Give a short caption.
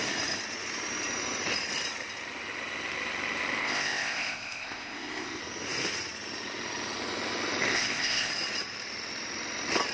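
Homemade motorised maize sheller running, its spinning disc stripping kernels from a corn cob held against it. A steady machine whine that dips in pitch now and then, with loose rattling and clicking of kernels throughout.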